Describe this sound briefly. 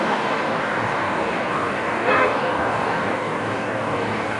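Steady wash of distant city traffic noise.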